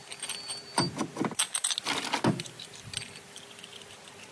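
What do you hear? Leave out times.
Small metal hardware and tools clinking and jangling as they are handled. The sounds come in several bursts of rattling with sharp clicks between them.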